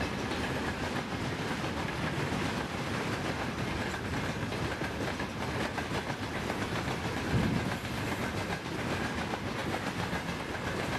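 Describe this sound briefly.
Freight train wagons (tank cars, covered wagons and hopper cars) rolling steadily past, with continuous rail noise and the clatter of wheels over rail joints.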